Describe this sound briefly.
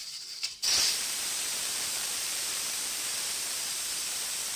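Aluminium pressure cooker being depressurised after cooking.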